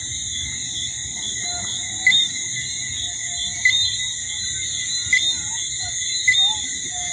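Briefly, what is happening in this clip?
Night insect chorus: a steady high-pitched trilling in several layers.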